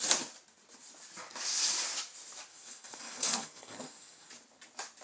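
Packing tape on a cardboard shipping box being slit open with a small blade: a few rasping, tearing strokes, with longer ones about one and a half seconds in and near the end.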